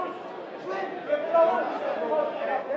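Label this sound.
crowd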